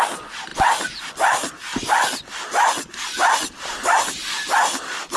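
Footsteps crunching at a steady walking pace, about three steps every two seconds.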